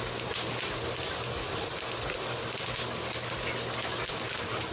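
Bone-in ribeye steak sizzling on a hot charcoal grill grate: a steady hiss broken by frequent irregular sharp pops and crackles of spitting fat.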